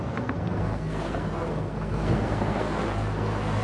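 Wind and water noise aboard a sailboat under way, with wind buffeting the microphone and a low steady hum underneath.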